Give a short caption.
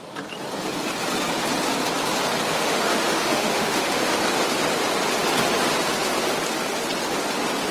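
Torrential rain of a tropical storm pouring down.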